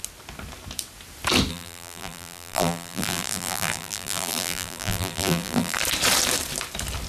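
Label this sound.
slime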